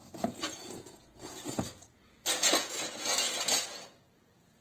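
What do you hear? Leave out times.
Thin embossed aluminium reflector sheet from scrapped light fittings rattling and crinkling as it is handled among the scrap.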